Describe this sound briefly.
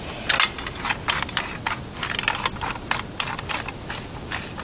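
Scattered sharp clicks and small metal rattles of a folding tri-fold shovel being handled and unfolded, its blade and handle sections clicking into place.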